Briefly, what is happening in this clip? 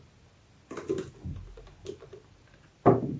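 A glass panel being wiped with a microfiber cloth: scattered short rubbing and handling sounds.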